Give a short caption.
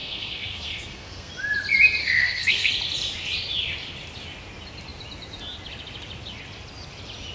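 Common blackbird singing.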